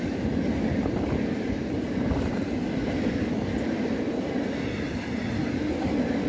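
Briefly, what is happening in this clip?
Freight train of Eaos open wagons passing close behind an ET42 twin-section electric locomotive, its wheels running on the rails in a steady loud rolling noise.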